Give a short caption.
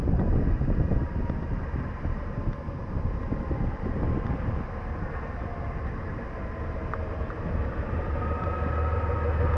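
Caterpillar 600 hp diesel engine of a DB Class 363 shunting locomotive running as the locomotive moves slowly through the yard, a steady low drone that swells as it comes close.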